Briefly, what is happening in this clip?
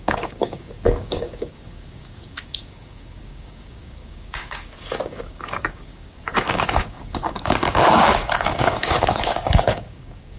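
Hands adding decorations such as glitter and small beads to glass trays of slime: scattered clicks and crinkly rustling.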